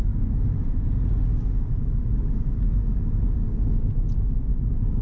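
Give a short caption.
Steady low rumble of a Hyundai car driving at highway speed, heard from inside the cabin.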